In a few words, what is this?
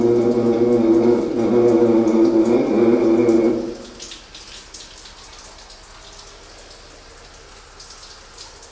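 trumpet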